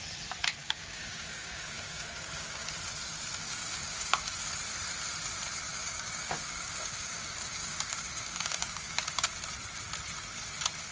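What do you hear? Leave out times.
Liquid nitrogen boiling off in a glass dish: a steady sizzling hiss that starts suddenly.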